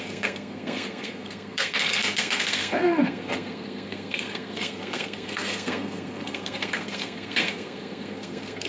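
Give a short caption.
Small metal power-supply screws clicking and clinking as they are handled, with the clear plastic parts bag rustling in short bursts, scattered irregularly.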